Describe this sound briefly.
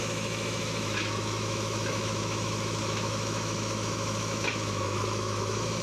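JCB backhoe loader's diesel engine running steadily at a constant speed, a low even drone that hardly changes.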